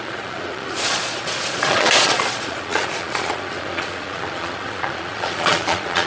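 Plastic storage baskets being handled in an under-sink cabinet: a scraping slide about one and a half seconds in, then a few light clicks and knocks.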